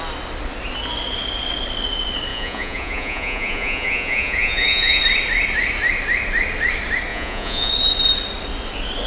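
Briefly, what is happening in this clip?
Rainforest ambience of birds and insects.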